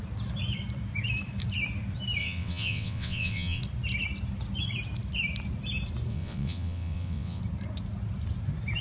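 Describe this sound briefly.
Short, high chirps repeated in quick clusters over a steady low hum.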